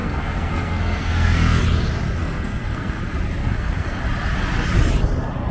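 Light street traffic: a motor scooter and a car passing close by. Their tyre and engine noise swells twice, about one and a half seconds in and again near the end, over a steady low rumble.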